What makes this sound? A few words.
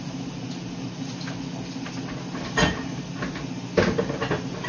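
dishes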